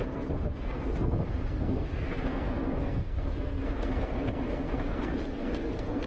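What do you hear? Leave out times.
Wind buffeting an action-camera microphone over the rumble of an electric mountain bike's tyres on a dirt trail at speed. There are a few hard knocks from the bike over the ground.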